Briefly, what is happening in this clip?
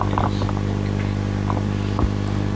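A steady low hum with a few short, faint clicks and clatters from surgical instruments handled while a screw is placed in the C1 lateral mass.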